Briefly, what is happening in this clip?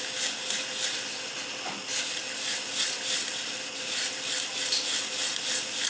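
8000-grit polishing cloth rubbed dry, back and forth over the painted plastic body of a model car, a soft, repeated scratchy scrubbing.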